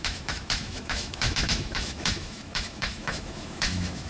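Chalk writing on a blackboard: a run of sharp, irregular taps and clicks, several a second, as the chalk strikes and strokes the board.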